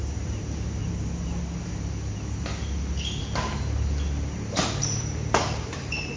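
Badminton rackets striking a shuttlecock in a rally: sharp clacks about once a second from about two and a half seconds in, with a few short high squeaks, over a steady low rumble.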